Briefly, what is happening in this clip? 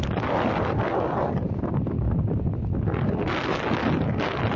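Strong, blustery wind buffeting the microphone.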